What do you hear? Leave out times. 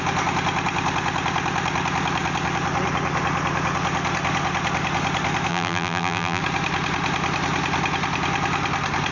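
Single-cylinder diesel engine running steadily, belt-driving the mud pump and machinery of a wash-boring well-drilling rig.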